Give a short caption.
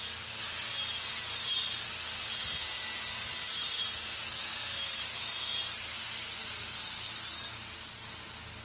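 A tool working on material.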